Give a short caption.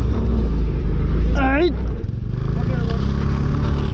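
A motor scooter's engine running on a rough climb, its pitch drifting up and down.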